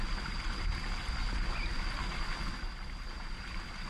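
Water trickling steadily into a pond, with a constant high-pitched whine over it.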